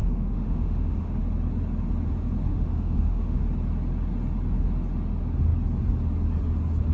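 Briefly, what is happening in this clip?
Road noise of a moving car: a steady low rumble of engine and tyres.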